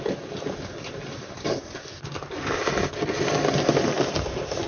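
Homemade snow pusher, a plow blade mounted on a two-wheeled hand truck, pushed along a driveway and scraping over the pavement as it shoves snow; a steady scraping that grows louder around the middle.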